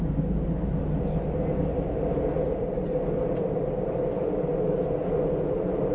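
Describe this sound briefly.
Seoul Metro Line 2 train running underground, heard from inside a crowded car: a steady loud rumble of wheels and motors.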